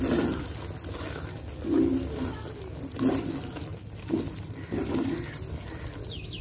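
A wooden spoon stirring soft, wet cooked gourd in a clay pot: five or so separate wet scraping strokes about a second apart.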